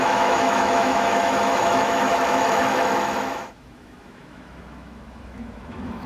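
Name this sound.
drill press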